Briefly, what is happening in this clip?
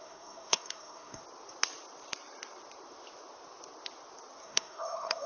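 Long, steady wolf howls held at one pitch.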